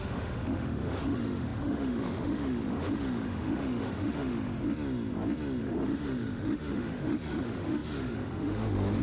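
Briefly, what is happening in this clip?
Four-stroke KTM SX-F motocross bike engine heard close up from a helmet camera, revving hard with its pitch repeatedly rising and falling as the throttle is worked through the gears.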